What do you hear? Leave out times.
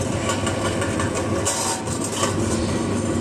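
Automatic tin can seaming machine and its conveyor running, a steady mechanical clatter and hum.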